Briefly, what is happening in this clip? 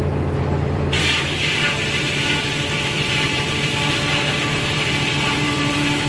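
Foley Belsaw circular sawmill running with a steady low hum.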